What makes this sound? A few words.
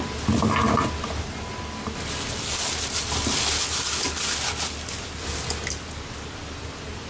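food dropping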